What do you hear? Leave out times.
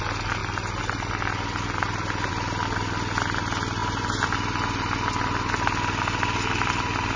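Mini power weeder's small engine running steadily under load as its tines till the soil.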